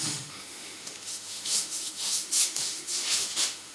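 A wide hake brush loaded with clean water swishing across paper in a series of irregular strokes, wetting the sheet for wet-into-wet painting.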